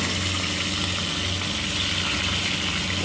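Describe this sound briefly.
Tilapia pieces sizzling steadily in hot oil in a pan as more pieces are dropped in one by one, with a steady low hum underneath.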